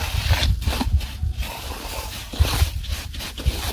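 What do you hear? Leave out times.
Wooden spoon stirring and scraping crumbly flour mixed with melted butter in a large metal pan.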